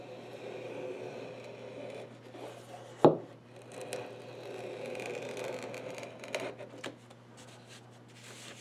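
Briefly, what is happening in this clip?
Hand-held wooden slicing gauge with a steel cutter drawn along thin soft maple veneer in several long scraping strokes, slicing off a strip of inlay stringing. A few sharp knocks come between strokes.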